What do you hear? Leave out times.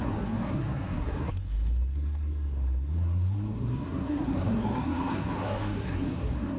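BMW E30 325i's straight-six heard from inside the cabin under way.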